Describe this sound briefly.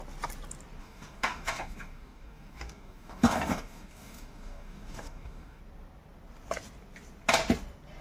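Sealed plastic audio cassette cases being handled.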